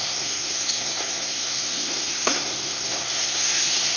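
Cabbage and rice sizzling steadily as they fry in mustard oil in a kadai, with two light knocks of the spatula, about a second in and again about two and a half seconds in.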